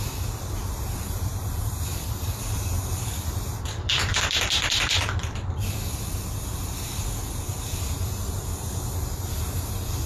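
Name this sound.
spray can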